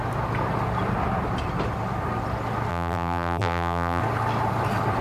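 A steady low engine hum from an engine idling, with a few faint clicks on top.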